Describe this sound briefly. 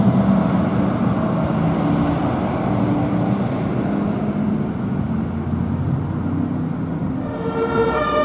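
Emergency vehicles' German two-tone sirens (Martinshorn), stepping back and forth between a high and a low note, pass by on runs.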